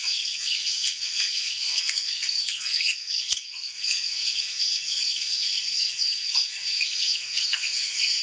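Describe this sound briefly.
Steady shrill high-pitched drone in the background.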